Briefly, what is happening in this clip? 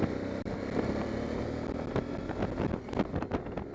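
Motorcycle engine running under way, its pitch slowly rising and falling with the throttle, with wind buffeting the microphone in frequent sharp knocks.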